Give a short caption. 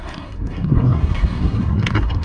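Water lapping against a small boat's hull with wind buffeting the microphone.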